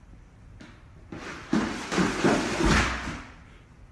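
Plastic laundry basket tumbling down wooden stairs: a run of clattering bumps lasting about two seconds, with the heaviest thud near the end as it reaches the bottom.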